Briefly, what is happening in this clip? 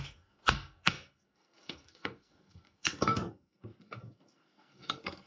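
Pine kindling being split and chopped with a knife.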